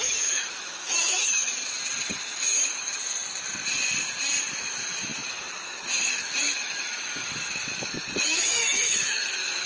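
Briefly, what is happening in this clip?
Small nitro engine of a Traxxas Revo RC monster truck revving, a high-pitched whine that sweeps up and down over and over. Long full-throttle stretches are broken by short drops off the throttle.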